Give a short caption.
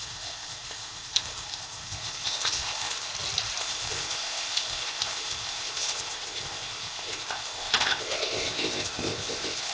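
Cornflour-battered cauliflower pieces deep-frying in hot oil in a steel kadai: a steady sizzle that grows louder as more pieces go into the oil, with a few sharp clicks.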